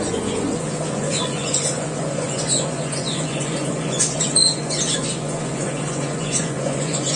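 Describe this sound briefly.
Steady hum of aquarium air pumps with aeration bubbling in the tanks.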